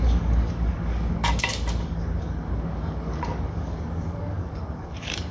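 A knife clinking and scraping against a concrete block while a garrobo carcass is cut up. There are a few sharp clinks about one and a half seconds in and again near the end, over a steady low hum.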